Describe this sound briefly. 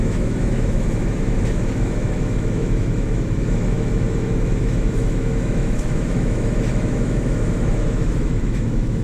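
The diesel engine of a 2006 Isuzu LT133P bus running under way, with a steady drone.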